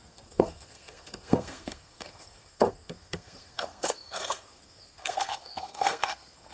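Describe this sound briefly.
Scattered wooden knocks and taps as timber boards are set down and a tenon is fitted into its mortise.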